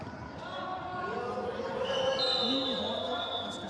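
Voices calling out in a large, echoing sports hall, with a high, steady whistle blast starting about halfway through and lasting over a second, the loudest sound; a referee's whistle between plays of a youth American football game.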